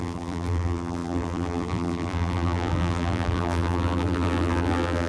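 A motor vehicle approaching along the road, its engine hum and tyre noise growing steadily louder.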